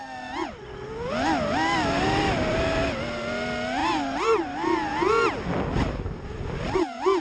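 Brushless motors of an FPV racing quadcopter (2208 1950kv on 5S, three-blade 5-inch props) whining as it flies, the pitch swooping up and down sharply with quick throttle changes through turns. Wind rushes over the onboard microphone underneath.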